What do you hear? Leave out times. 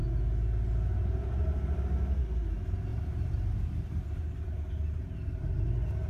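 Small boat's outboard motor running slowly with a steady low hum.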